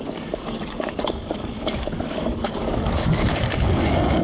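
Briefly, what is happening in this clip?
Mountain bike ridden over a dirt trail: tyres rolling over the ground and the bike rattling over bumps, with frequent clicks and knocks.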